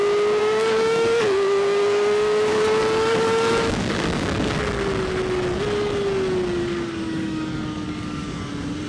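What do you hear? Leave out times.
BMW S1000RR inline-four engine at track speed, its revs climbing on the throttle and falling away into corners several times.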